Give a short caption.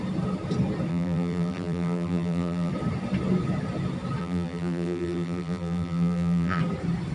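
Airliner cabin noise on the ground: the jet engines running with a steady low drone, and a faint thin whine above it.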